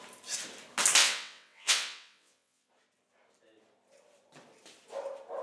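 Two sharp cracks of a training decoy's whip, a little under a second apart, each ringing briefly in the hall. A voice is heard near the end.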